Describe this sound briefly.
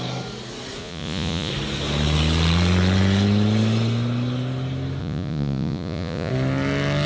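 Several cars in turn accelerating hard away, each engine revving up through the gears with a drop in pitch at every shift.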